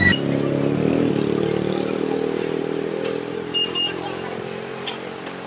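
A vehicle engine passing by, its steady hum slowly fading away. Two short high beeps sound about four seconds in.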